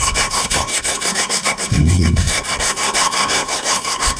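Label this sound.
sandpaper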